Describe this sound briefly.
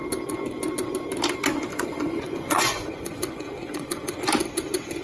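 The automatic 78 RPM record changer of an Admiral 6F11N radio-phonograph cycling: a steady mechanical whir with a run of light ticks.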